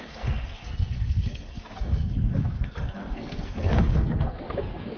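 Water lapping against the hull of a small boat at sea, with an uneven low rumble that swells and fades about once a second.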